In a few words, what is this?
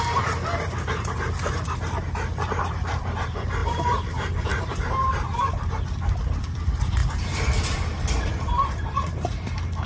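dog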